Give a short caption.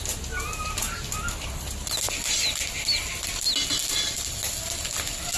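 Chickens clucking a few times.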